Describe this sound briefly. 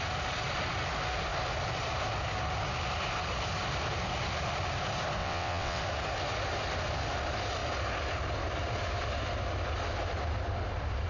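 Jet airliner engines running loud, a steady whine over a deep rumble.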